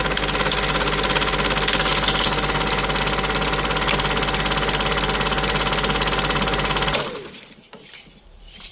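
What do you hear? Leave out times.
A Super 8 film projector running.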